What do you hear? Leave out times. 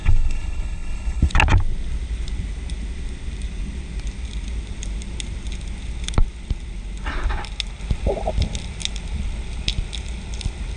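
Underwater ambience heard through a camera's waterproof housing during a breath-hold spearfishing dive: a steady low rumble with scattered faint clicks and crackles.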